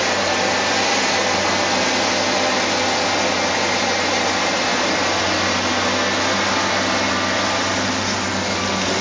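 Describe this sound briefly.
Heavy diesel engines of a Liebherr R962 hydraulic excavator and Mercedes dump trucks running under load.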